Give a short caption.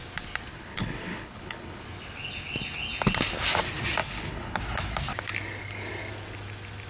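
A scatter of sharp clicks and light taps over a quiet background.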